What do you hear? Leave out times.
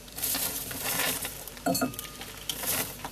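Pet rats scurrying and rummaging in dry hay bedding: rustling and crackling that comes and goes, with several louder bursts.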